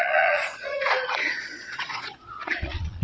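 A rooster crowing: one call about a second long at the start, then fainter sounds and a low rumble near the end.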